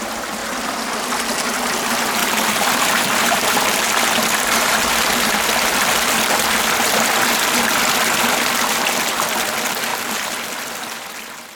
三芝區古庄里, New Taipei City - Irrigation waterway
Irrigation waterway
Zoom H4n+ Rode NT4